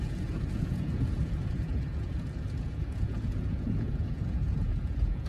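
Steady low road and engine rumble inside a moving car's cabin, with a short knock near the end.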